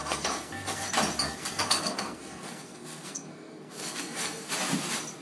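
Toilet paper rustling, and the roll knocking in its wall holder, as a kitten pulls at it and tumbles in the unrolled paper. The sound is irregular, with a quieter stretch about halfway through.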